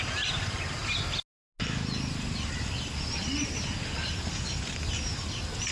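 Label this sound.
bird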